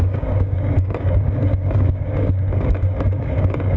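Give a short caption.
Steady, loud low rumble of a bicycle rolling along a concrete sidewalk, picked up through a seat-post-mounted GoPro Hero 2, with constant small rattling ticks from the mount shaking and wind noise on the microphone.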